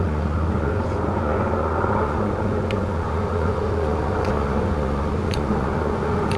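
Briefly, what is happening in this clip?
Robinson R22 helicopter flying at a distance, a steady low drone from its piston engine and two-blade rotor. A few faint, short high ticks are heard over it.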